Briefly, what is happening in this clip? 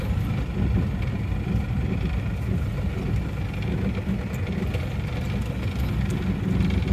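Old Isuzu Panther's engine running at low revs as the van rolls slowly, heard from inside the cabin as a steady low rumble.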